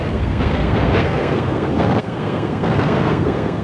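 Artillery shell bursts on an old newsreel sound track: a continuous rumble of explosions, with louder blasts about one and two seconds in.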